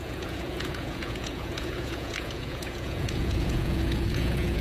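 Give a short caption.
Building fire burning, with sharp cracks and pops over a steady hiss.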